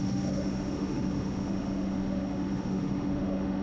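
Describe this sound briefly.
Comeng electric suburban train running, heard from inside the carriage: a steady low hum over the rumble of the wheels.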